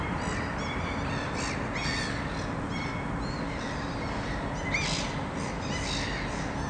Kumtähden kenttä, Helsinki, Finland - Spring evening seagulls gathering
Seagulls gathering in the park, it is spring time in Helsinki.
Light evening traffic on the background.
Manner-Suomi, Suomi / Finland, 13 April 2021